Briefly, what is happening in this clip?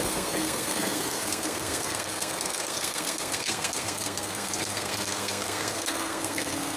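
Beef roast sizzling and crackling on a gas barbecue's rotisserie spit, a steady hiss.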